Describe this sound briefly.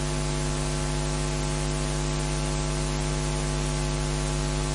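Steady electrical mains hum with many overtones and a faint hiss, picked up in the sound system with no one speaking.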